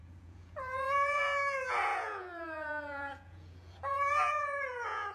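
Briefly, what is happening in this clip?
A husky 'singing'.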